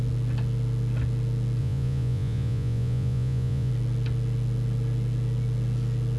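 Steady electrical mains hum from the bench, with a few faint ticks as an alignment tool turns the core of a transmit coil in a CB radio.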